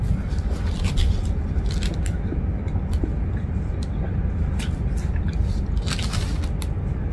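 Chewing and mouth sounds of someone eating a sandwich, with short crinkles of its paper wrapper and a napkin, a longer rustle about five and a half seconds in, over a steady low hum.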